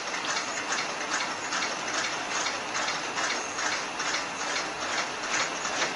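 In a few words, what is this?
ticking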